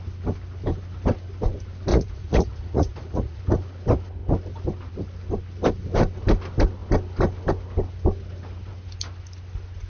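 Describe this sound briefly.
Close-miked ASMR 'tuc tuc' triggers.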